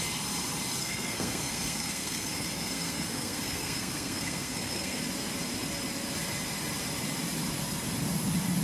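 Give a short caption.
Jet engines of F/A-18-family carrier jets (General Electric F414 turbofans) running at low, taxiing power on a flight deck.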